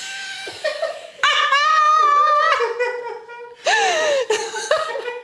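A woman laughing, with a long, high-pitched squeal of laughter about a second in and a falling laugh near the end.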